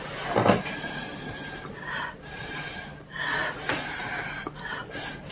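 Several faint, short puffs of breath, blowing across wet alcohol ink to push it over the tile.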